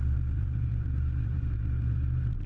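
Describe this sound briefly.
Touring motorcycle cruising on the road, its engine drone mixed with wind and road noise picked up by the bike-mounted cameras.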